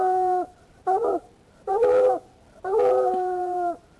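Coonhound bawling: four drawn-out, pitched howling calls about a second apart, the last the longest.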